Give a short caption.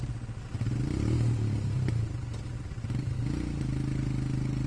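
Single-cylinder motorcycle engine running on a dirt track, its pitch rising and falling several times as the throttle is opened and eased off.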